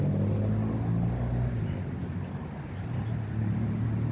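A motor vehicle's engine running with a low, steady hum that weakens about halfway through and grows stronger again near the end.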